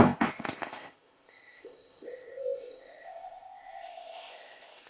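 A mobile phone dropped onto a hard floor, clattering for about a second. After it, short high beeps repeat a little over once a second, with a few low owl-like hoots beneath them.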